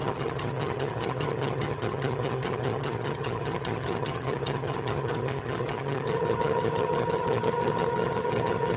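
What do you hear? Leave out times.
Computerized embroidery machine stitching a design in a hoop: rapid, even needle strokes over a steady motor hum.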